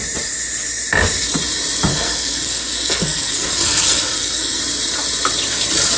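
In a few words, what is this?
water tap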